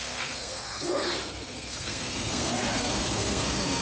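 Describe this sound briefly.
Compressed-air spray gun hissing steadily as ceramic glaze is sprayed onto toilet pieces.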